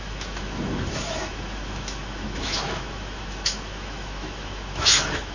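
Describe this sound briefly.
Hair clips being picked up off a desk and snapped into hair in quick succession: a series of short clicks and rustles.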